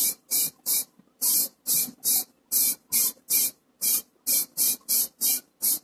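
Aerosol can of grey primer sprayed in short, quick hissing bursts, about two or three a second, which stop near the end.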